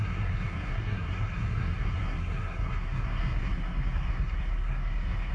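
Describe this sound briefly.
Tecnam P92 light aircraft's engine and propeller running steadily at high power through takeoff and climb, heard inside the cockpit.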